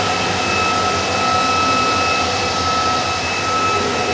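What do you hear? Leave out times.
Steady background hum of a workshop, a mechanical drone with a thin high-pitched whine running over it; the hiss shifts abruptly a few times.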